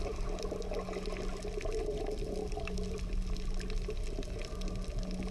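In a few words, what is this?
underwater water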